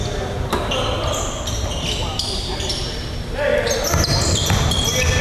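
A basketball being dribbled and sneakers squeaking on a hardwood gym floor during a full-court game, with the ball's bounces and the squeaks echoing around the gym. Short high squeaks come in clusters, thickest in the second half.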